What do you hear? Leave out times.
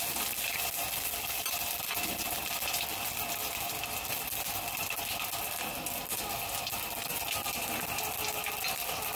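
Whole garlic cloves and red chilies sizzling in oil in a steel wok, with a metal spatula scraping and tapping against the wok as they are stirred.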